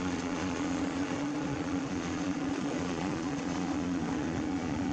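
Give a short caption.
Amphibious backhoe's diesel engine running loud and steady, with a humming tone that cuts out and comes back several times as the boom and arm move.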